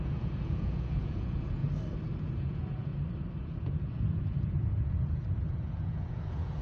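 A car driving slowly on a town road: a steady low rumble of engine and road noise.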